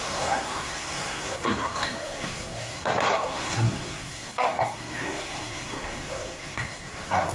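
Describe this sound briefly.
Steel kitchen utensils and pots clattering as dishes are handled.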